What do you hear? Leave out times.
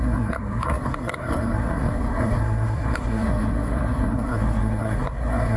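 Jet ski engine running at speed, with the rush of water spray and wind and frequent sharp knocks as the hull slaps the chop. It is heard from a camera mounted on the handlebars.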